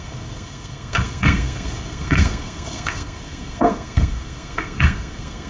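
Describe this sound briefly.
Rolling pin rolling out bread dough on a floured counter.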